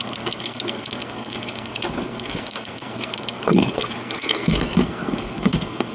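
Plastic action figure being handled with its leg joints moved: a run of light clicks and taps, busiest between about two and a half and four and a half seconds in, then dying away near the end.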